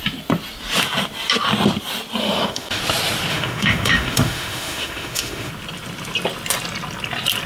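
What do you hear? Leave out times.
Camp cooking sounds: a steady hiss like food frying.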